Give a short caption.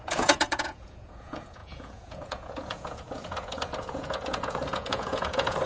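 Single-cylinder diesel power tiller engine being hand-cranked.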